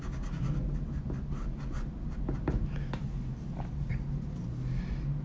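A colored pencil scratching across paper in short, faint strokes, with a few light ticks.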